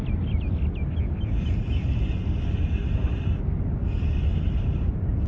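Fishing reel whirring in bursts of a second or two as a hooked pinky snapper is played in on a bent rod, over a steady low rumble of wind on the microphone.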